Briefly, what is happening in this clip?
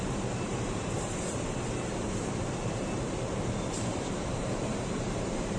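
Double-decker bus engine idling: a continuous, even noise with a steady low hum underneath, unchanging throughout.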